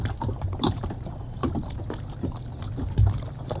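Small lake waves lapping, with a steady low rumble and a scatter of soft clicks.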